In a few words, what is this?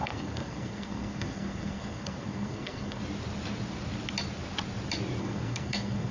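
clicks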